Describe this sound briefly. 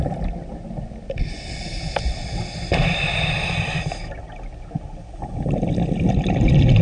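A scuba diver breathing through a regulator underwater: a hissing inhale through the regulator alternates with a low rumbling rush of exhaled bubbles, in slow, regular breaths.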